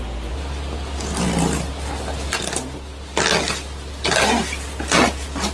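A cutter slitting open black plastic bubble wrap around a cardboard furniture box, the wrap crinkling and rustling in a series of short scratchy strokes.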